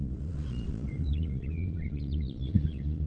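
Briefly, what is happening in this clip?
Outdoor ambience on open water.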